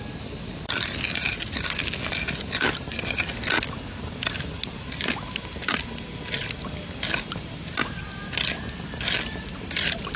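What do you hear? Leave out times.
A metal spoon stirring and clicking against a coconut-shell bowl of chili-garlic sauce, in irregular clicks.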